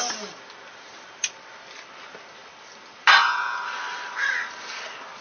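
A steel part or tool set down hard on metal: one sharp clang about three seconds in that rings briefly, after a lighter click a little before.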